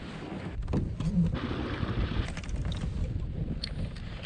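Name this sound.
wind noise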